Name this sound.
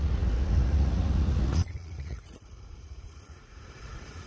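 cutting torch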